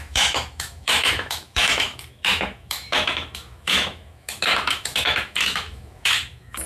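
Toy alphabet cube blocks clacking against one another as a stacked tower is taken down and the blocks are dropped onto a pile: an irregular run of sharp clacks, about three a second.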